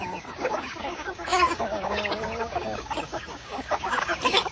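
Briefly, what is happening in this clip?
A large flock of chickens clucking continuously, many short calls overlapping with no break.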